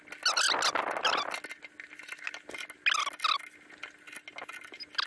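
Metal squeaking as the vacuum pump's pulley nut is turned with wrenches against the held shaft: short wavering squeals in three bouts, with small clicks from the tools.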